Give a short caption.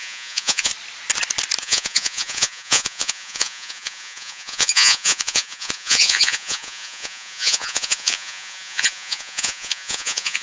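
Scratchy strokes of a hand tool brushing and scraping at the fresh mortar joints on a course of bricks, coming in irregular clusters with short pauses.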